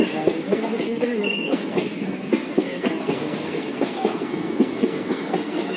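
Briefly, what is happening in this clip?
Amaravati Express passenger train running at speed, heard from an open door of a moving coach: a steady rumble of wheels on the rails with frequent clicks from the rail joints.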